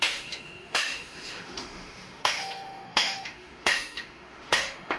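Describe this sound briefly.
Small hand hammer striking square steel plates, blanks for kassi spade blades, laid on a metal block.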